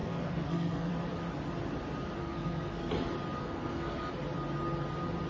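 London Overground electric train humming steadily at the platform, its onboard equipment giving a mechanical drone with a few held tones. A brief higher sound cuts in about two and a half seconds in.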